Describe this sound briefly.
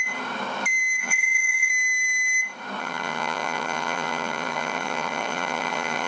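Model steam plant with a gas-fired boiler running: a steady rushing sound with a held pitch.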